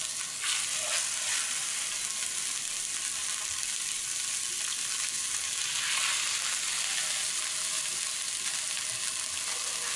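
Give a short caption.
Ground beef sizzling in hot oil in a skillet as balls of chuck go in and are smashed into patties: a steady high frying hiss that swells louder several times.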